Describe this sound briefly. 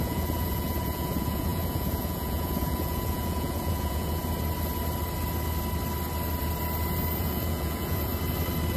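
Coast Guard helicopter's engines and rotor heard from inside the cabin through the open door: a loud, steady drone with a constant high whine.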